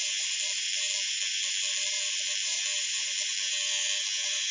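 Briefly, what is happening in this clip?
Tattoo machine running steadily with an even, high-pitched buzz as its needle packs black ink into skin.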